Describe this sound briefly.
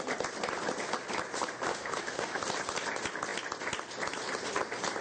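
Audience applauding.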